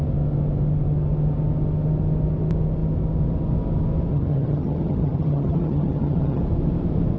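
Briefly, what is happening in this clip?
High-performance car engine at full throttle, heard from inside the cabin.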